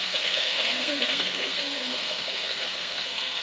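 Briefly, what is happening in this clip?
Oodan fish shallow-frying in oil in a kadai: a steady crackling sizzle.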